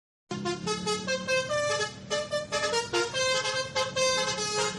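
A multi-tone horn playing a quick tune of rapidly changing notes, starting about half a second in after a moment of silence.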